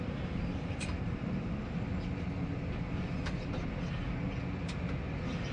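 Diesel engine of a New Holland loader tractor running steadily, heard from inside the cab, with a few sharp ticks and knocks while the loader works over a mixer wagon.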